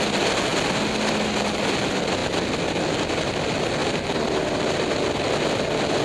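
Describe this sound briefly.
Onboard sound of a small-displacement race car's engine at full throttle, its pitch climbing slowly as the car gains speed along a straight, under heavy wind and road noise.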